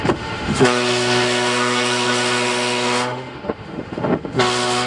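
Horn of the ferry Issaquah: one long blast of about two and a half seconds, then a short blast near the end.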